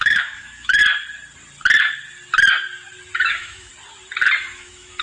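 Macaque calls: a run of about seven short, sharp calls, one roughly every second, used as a lure call in which a monkey calls to its group.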